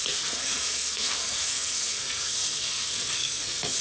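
Chunks of meat sizzling as they sear in hot rendered sheep's tail fat in a large kazan, the meat crusting over fast. A metal spatula stirs them and knocks sharply against the pot near the start and again near the end.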